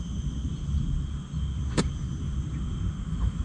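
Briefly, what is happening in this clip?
A golf club striking the ball in a full swing.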